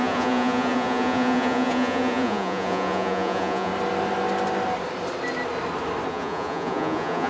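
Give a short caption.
Toyota GT86's flat-four engine heard from inside the cabin, driven hard on track through its automatic gearbox.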